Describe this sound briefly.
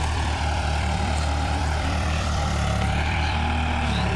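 New Holland 55 hp tractor's diesel engine running steadily under load while pulling a ridger through the soil, with a few light clicks and rattles.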